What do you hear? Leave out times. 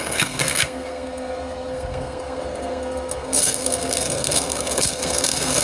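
Sefaspe 120 A inverter stick welder burning a 6013 rod.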